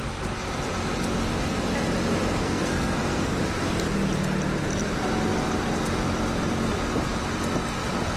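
Small motor scooter engine running steadily under way, with wind and road noise at the rider's camera; the engine note picks up a little about three and a half seconds in.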